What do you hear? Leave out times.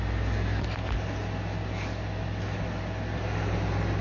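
A steady low machine hum.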